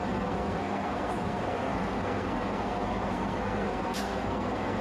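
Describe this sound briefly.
Air cooler's fan running: a steady rushing noise with a low hum.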